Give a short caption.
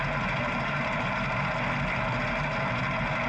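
Motorcycle engine running steadily at constant revs, a continuous drone with no rise or fall in pitch.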